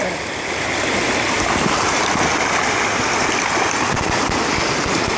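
Shallow stream running over a gravel bed, a steady rush of water, with a few soft low thumps about four seconds in.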